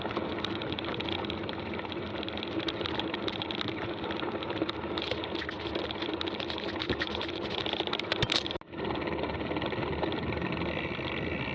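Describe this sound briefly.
Mountain bike being ridden: a steady rolling rush of tyres and trail noise with small rattling clicks.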